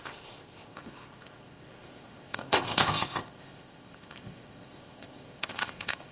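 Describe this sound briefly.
Metal spoon stirring and scraping in a stainless steel pot of braising liquid.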